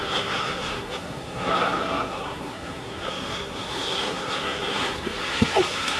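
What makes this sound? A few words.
breathing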